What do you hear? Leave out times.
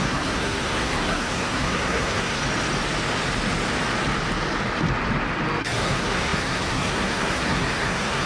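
Heavy downpour: a steady, loud hiss of rain, with car traffic driving and splashing through a flooded road.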